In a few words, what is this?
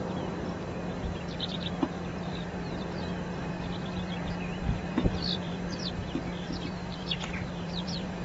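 tractor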